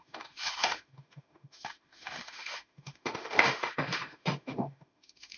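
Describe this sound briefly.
A 2016-17 Upper Deck SP Authentic hockey hobby box being opened by hand: the cardboard lid tearing and scraping open, a paper insert sheet rustling, and card packs crinkling and clicking as they are lifted out. The sound is a string of short, dry scrapes and crackles.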